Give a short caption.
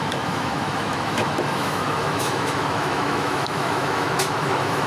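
Steady background noise inside an Airbus A380's cabin.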